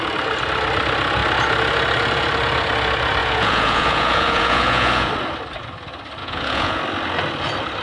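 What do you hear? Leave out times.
Fiat 640 tractor's diesel engine working under load as it pushes sand with its front blade.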